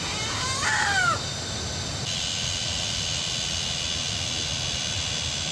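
A bird calls once about half a second in, a short run of falling notes. Under it runs a steady high insect drone that shifts lower about halfway through.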